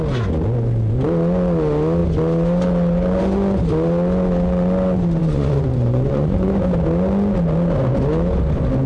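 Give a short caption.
A Renault Mégane V1600 rally car's 1.6-litre four-cylinder engine is heard from inside the cabin at full throttle. The revs climb and drop sharply at each gear change.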